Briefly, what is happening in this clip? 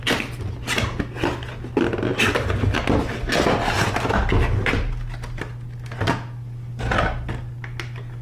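Plastic and cardboard packaging handled and opened.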